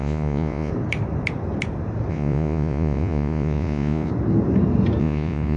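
Steady low outdoor background rumble, with three short, sharp, high clicks in quick succession between one and two seconds in.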